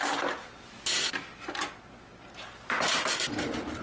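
Metal cutlery clattering and clinking as it is grabbed by the handful from a kitchen drawer's organizer tray and set on the counter. The clinks come in several bursts: one at the start, another about a second in, and a longer clatter from about three seconds in.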